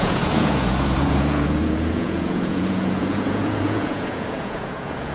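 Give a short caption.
Car engine running and accelerating away, its pitch sliding up and down with the revs, the sound steadily fading out.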